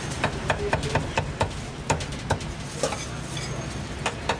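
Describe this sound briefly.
Cooking utensils knocking and clinking at a street food stall over a steady low hum.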